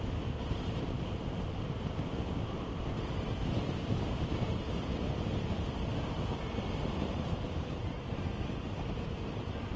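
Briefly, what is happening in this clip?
Steady, loud wind and road noise inside a helmet on a Vespa GTS 300 scooter cruising at about 55 mph with no flyscreen fitted, measuring about 70 to 75 dB at the ear.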